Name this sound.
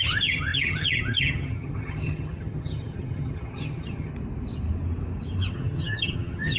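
songbird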